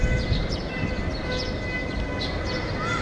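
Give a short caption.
Outdoor ambience: wind rumbling on the action camera's microphone.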